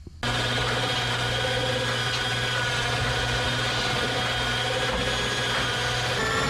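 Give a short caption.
Portable electric winch motor running steadily under load as its cable pulls a car up onto a trailer.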